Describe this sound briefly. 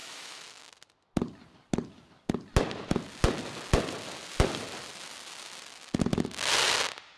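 Consumer firework cake firing: a rapid string of sharp shots and aerial bursts, each trailing off briefly.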